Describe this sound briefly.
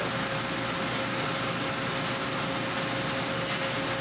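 2006 OKK VP600 five-axis vertical machining center running under power without cutting, its axes repositioning: a steady hum and hiss with two steady whining tones.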